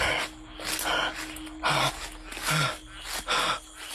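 A man breathing hard in short gasps, five breaths about one every 0.8 seconds, some with a little voice in them, over a faint steady hum.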